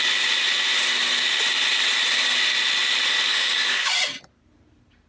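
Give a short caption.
Benchtop belt sander running with a steady whine and belt hiss while a small oak shim is sanded on the belt.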